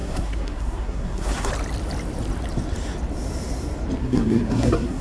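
Steady low rumble of handling noise, with fabric rubbing over a body-worn camera's microphone as the wearer leans and moves, plus scattered small knocks and a louder scuffle about four seconds in.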